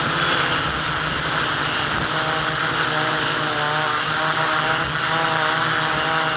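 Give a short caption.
FPV drone's electric motors and propellers whining, heard through the onboard camera, the pitch drifting up and down with the throttle over a steady rush of air.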